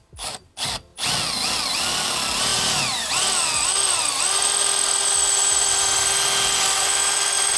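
Milwaukee Fuel cordless drill drilling out a stainless steel rivet on an Airstream door's deadbolt assembly. Three short trigger blips come first, then a continuous motor whine that rises and falls in pitch before settling to a steady whine about four and a half seconds in.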